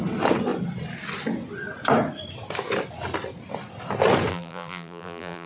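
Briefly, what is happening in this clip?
Crackling rustle of a woven compost bag and the material in it being handled and packed by hand.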